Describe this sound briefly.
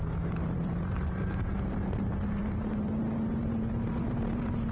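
Yamaha R1 (RN19) inline-four motorcycle engine running on the road through an Akrapovic silencer with no catalytic converter, under loud wind rush on the microphone.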